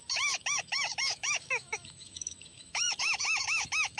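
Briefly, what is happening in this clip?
White-browed crake calls.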